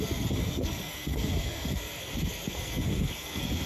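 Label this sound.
hiss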